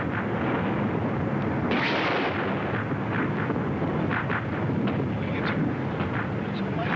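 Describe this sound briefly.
Steady drone of bomber aircraft engines under repeated anti-aircraft flak bursts, with men's voices breaking in through the din.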